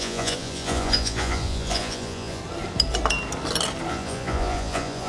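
Chopped tomatoes and garlic frying in olive oil in a nonstick pan, stirred with a wooden spatula: a steady sizzle with many short taps and clinks of the spatula and bowl against the pan.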